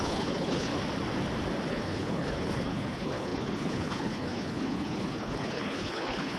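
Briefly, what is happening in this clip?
Loud, steady rush of whitewater rapids around a kayak, with water splashing close to the microphone.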